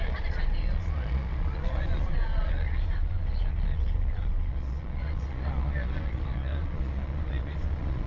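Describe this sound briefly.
Steady low rumble of a bus's engine and tyres heard from inside the cabin.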